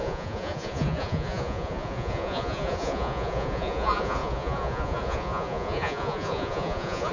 Taipei, Taiwan - in the MRT train
Datong District, Taipei City, Taiwan, 27 October, 16:48